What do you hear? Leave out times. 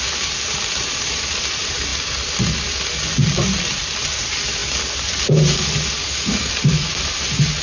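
Chicken drumsticks sizzling on a charcoal grill with a steady hiss.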